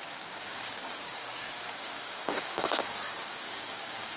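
Steady high-pitched insect chorus. About halfway through, one sharp click and then a quick run of about four more clicks.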